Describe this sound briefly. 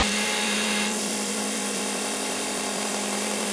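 Bucktool combination sander with a 4-inch belt and an 8-inch disc, running steadily while a hardwood cutting board is pressed against it to sand off saw burn marks.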